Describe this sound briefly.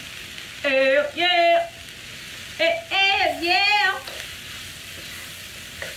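Sliced cabbage, onions, ginger and garlic sizzling in sesame oil in a skillet while being stirred, a steady frying hiss. Over it, a woman's voice makes three short wordless, wavering sung phrases, the loudest sounds.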